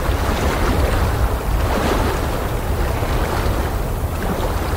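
Soft, steady water ambience of gently moving lake water.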